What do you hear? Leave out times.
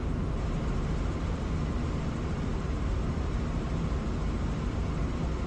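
Helicopter in steady flight: an even, loud drone of engine and rotor, with a steady low hum under a broad rushing noise that does not change.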